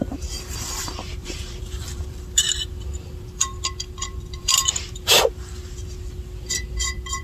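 Light metallic clicks and clinks as a frying pan is set against the pot supports of a small gas canister stove, with a duller knock about five and a half seconds in and a quick run of short ringing ticks near the end.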